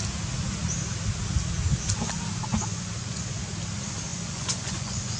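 Steady outdoor background hiss and low hum, with a few faint, short, high chirps from birds and scattered light clicks.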